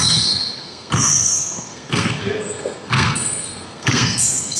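A ball striking hard surfaces in an echoing indoor court, about once a second, with short high shoe squeaks between the hits.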